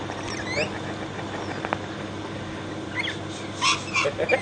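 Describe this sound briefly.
Wild parrots, rosellas and lorikeets, chattering and squawking.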